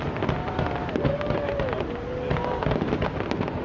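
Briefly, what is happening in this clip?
Aerial fireworks bursting: a quick, irregular run of bangs and crackles over a steady rushing noise.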